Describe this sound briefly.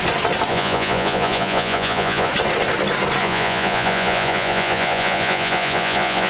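Several old stationary hot-bulb engines running together, a steady stream of rapid, overlapping exhaust beats and mechanical beats.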